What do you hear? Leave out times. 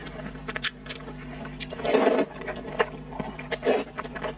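Close-miked slurping and chewing of yam-starch vermicelli noodles with braised pork belly. There are several loud slurps, with many small wet mouth clicks and smacks between them, over a faint steady hum.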